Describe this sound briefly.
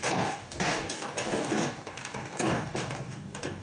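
A man breathing hard after a heavy set.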